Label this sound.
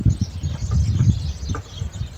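birds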